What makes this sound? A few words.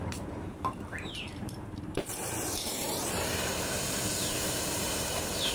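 welding torch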